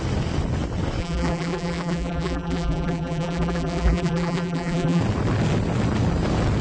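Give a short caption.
Honda TMX 125's single-cylinder four-stroke engine running steadily under way in traffic, mixed with wind rushing over the handlebar microphone.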